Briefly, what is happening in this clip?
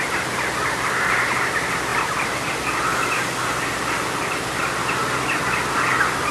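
A flock of crows cawing in many overlapping voices, heard from afar.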